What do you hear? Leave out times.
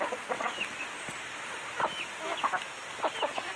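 Chickens clucking while they feed.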